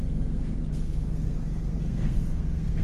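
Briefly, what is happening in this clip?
Anadolu Isuzu Citibus engine heard from inside the bus, idling steadily with a repeated high beep from the dashboard.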